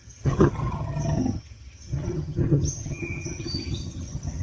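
A leopard growling: a short rasping growl about half a second in, then a longer, low rumbling growl from about two seconds in. Birds chirp faintly in the background during the second growl.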